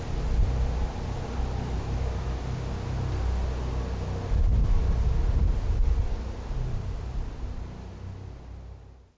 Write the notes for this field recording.
Kaunas botanical garden. Some kind of big round empty sculpture with great echo inside...I tried to sing...